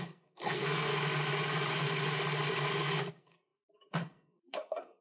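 Cuisinart 14-cup food processor pulsing a chimichurri of chopped parsley, olive oil and vinegar: the motor runs, stops for a moment, then runs again for about two and a half seconds and cuts off. A few short knocks follow near the end.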